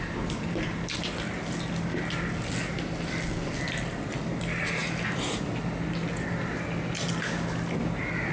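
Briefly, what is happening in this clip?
Close-up eating sounds: chewing and lip smacking while fingers mix rice and fish on a steel plate, with many scattered sharp clicks. A steady low hum runs underneath.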